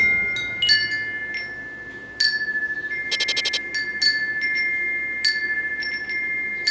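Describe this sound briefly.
Wind chimes ringing.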